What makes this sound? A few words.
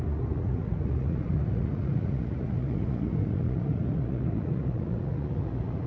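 car wash dryer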